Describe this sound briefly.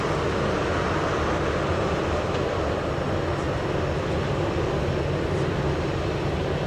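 Aircraft jet turbines running steadily: an even, constant noise with a low hum underneath.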